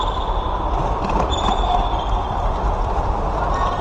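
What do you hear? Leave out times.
Floorball play.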